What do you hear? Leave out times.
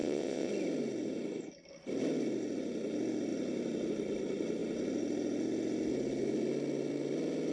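Simulated engine sound from the Reely sound module in a 1:10 RC Ford Bronco Ranger XLT crawler, rising and falling in pitch as the throttle is worked.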